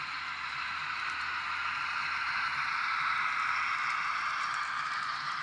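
N scale model freight train running past on the track: a steady rushing hiss of wheels rolling on the rails. It swells to its loudest a little past halfway as the cars pass close, then eases.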